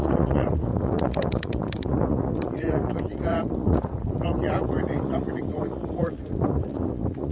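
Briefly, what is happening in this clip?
Wind buffeting the microphone of a phone on a moving bicycle, a dense, steady rush.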